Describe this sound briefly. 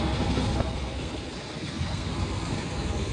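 Heavy diesel dump truck engines idling, a steady low rumble.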